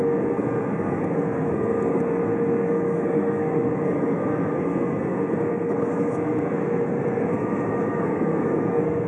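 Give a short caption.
Steady cabin noise inside an Airbus A320 on approach: engine and airflow noise over the wing, with a steady hum.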